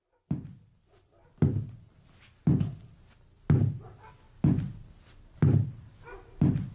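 Slow, heavy footsteps: seven even thuds about a second apart, starting almost half a second in, each with a short low ring after it.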